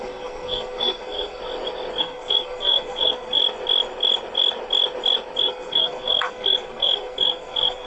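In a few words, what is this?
cricket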